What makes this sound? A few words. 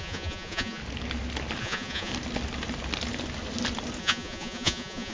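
rain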